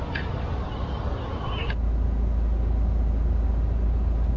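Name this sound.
car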